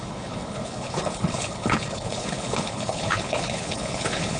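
Small wood fire crackling in a twig stove, with irregular sharp pops and snaps of burning sticks over a faint steady hiss; the pot of water on it is steaming.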